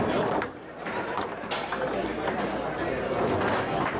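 Foosball play: half a dozen sharp, irregular clacks of the ball being struck by the plastic men and of the rods knocking, over steady crowd chatter.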